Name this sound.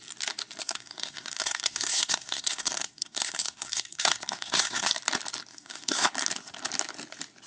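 card pack wrapper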